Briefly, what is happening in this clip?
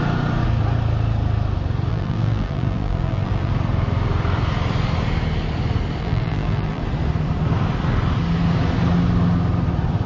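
Motorcycle riding on the road: steady engine and road noise, the engine note shifting a few times.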